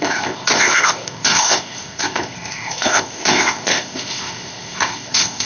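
Metal spoon stirring a thick spinach and potato curry in a steel pot, knocking and scraping against the pot's sides in about seven sharp, irregular clinks.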